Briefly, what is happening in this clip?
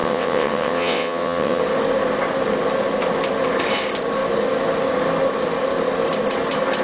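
Klopp metal shaper running steadily, its drive humming as the ram strokes back and forth, with a few faint ticks scattered through. The single-point tool is taking a very light skim cut across the flat of a Wilton bullet vise, only just catching the high end.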